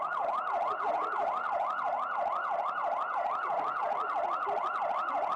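Emergency vehicle siren in fast yelp mode, loud, its pitch sweeping up and down about three times a second.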